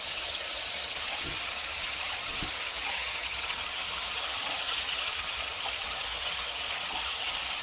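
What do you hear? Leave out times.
Masala-marinated chicken pieces sizzling steadily in a little oil on a hot black pan, searing until charred in spots, with a few faint clicks.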